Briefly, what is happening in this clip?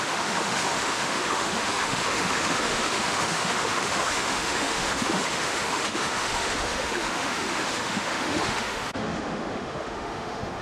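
Steady rushing of a shallow mountain stream running over rocks and small cascades, its loudness jumping up or down abruptly several times.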